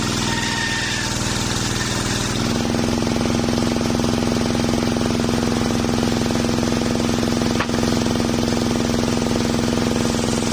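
Engine-driven homemade circular sawmill running, its blade ripping through an old waru (sea hibiscus) log: a steady machine hum with the hiss of the cut. The sound grows louder and shifts in tone about two seconds in, with one brief click past the middle.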